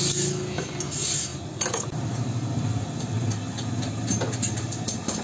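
Light metallic clinks of thin band saw blade steel strips being handled and set down, a few scattered through, over a steady low hum.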